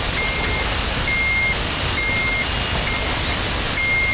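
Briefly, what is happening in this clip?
Backpack electrofisher's warning beeper.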